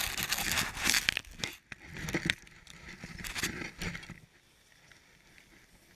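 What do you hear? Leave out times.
Skis scraping across packed snow in a run of turns.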